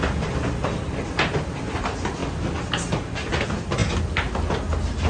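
Footsteps on a staircase: a series of irregular clicks and scuffs over a steady low hum of building background noise.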